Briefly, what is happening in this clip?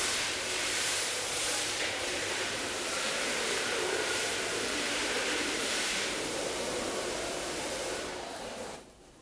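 Loud, steady hissing noise with faint voices mixed in, swelling a few times.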